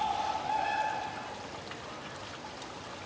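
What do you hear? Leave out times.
Hubbub of an indoor swimming-pool hall, with two long high-pitched calls ringing out.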